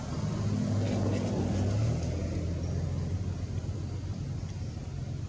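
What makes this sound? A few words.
vehicle engine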